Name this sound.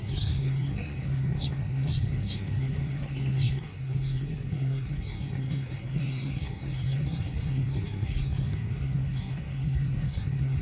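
birds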